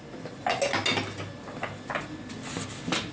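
A handful of short clicks and knocks from a measuring spoon and spice jars being handled and set down on a countertop.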